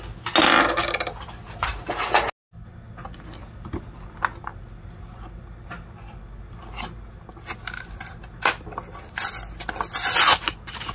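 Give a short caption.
Hands tearing open a thin cardboard box: short, irregular paper-and-card ripping and peeling, with small clicks and taps of handling between the tears and several louder rips.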